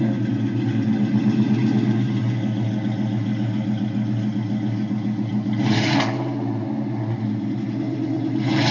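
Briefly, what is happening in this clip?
Ford Mustang Bullitt 4.6-litre V8 exhaust.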